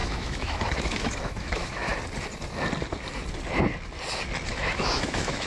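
Mountain bike riding over a bumpy dirt trail: tyres on the ground and the bike clattering in many short knocks over the bumps, over a steady low rumble.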